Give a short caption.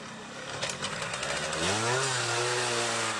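Vintage trials motorcycle engine revving as the bike climbs a steep dirt bank.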